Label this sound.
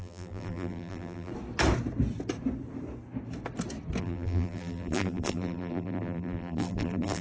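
washing machine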